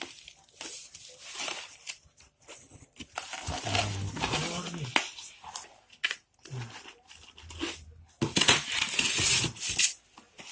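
Plastic-wrapped styrofoam packing block being handled and pulled out of a cardboard box: irregular rubbing, scraping and crinkling in uneven bursts, loudest a little past the middle.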